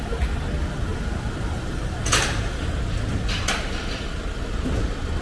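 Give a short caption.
City street ambience: a steady low rumble of traffic, broken by three short, sharp knocks.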